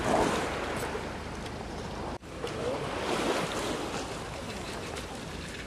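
Sea waves washing on the shore, the surf swelling twice, about three seconds apart. The sound drops out for an instant a little before halfway.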